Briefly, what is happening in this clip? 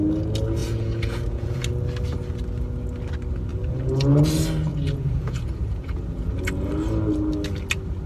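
A person chewing food, with short clicks and scrapes of a plastic fork in a foam takeout container, over a low steady rumble.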